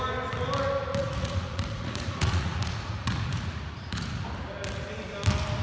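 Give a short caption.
Several basketballs dribbled on a hardwood gym floor, a rapid, irregular patter of bounces, under indistinct voices.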